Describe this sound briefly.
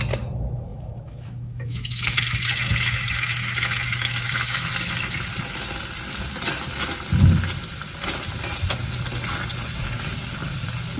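Shrimp frying in hot oil in a nonstick frying pan, sizzling steadily.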